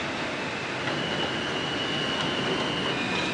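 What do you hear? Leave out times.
R160A-1 subway train pulling into an elevated station and braking, its wheels and brakes squealing in several high steady tones that step in pitch.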